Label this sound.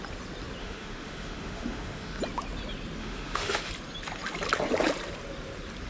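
fish splash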